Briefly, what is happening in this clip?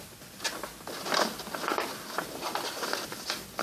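A sheet of paper rustling and crinkling as hands fold it and press the creases flat, in short irregular bursts with a few sharper crackles.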